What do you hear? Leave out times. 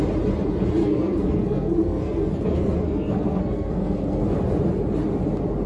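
Paris Métro train running through a tunnel, heard from inside the carriage.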